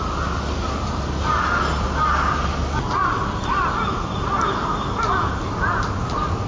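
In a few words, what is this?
animal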